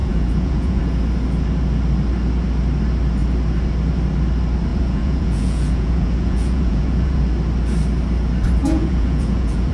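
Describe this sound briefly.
Inside a Sounder commuter rail bilevel coach running at speed: a steady low rumble of wheels on rail and running gear.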